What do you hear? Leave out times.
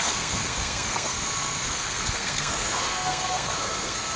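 Lazy river water lapping and sloshing steadily around a camera held at the water's surface, with a low rumble on the microphone.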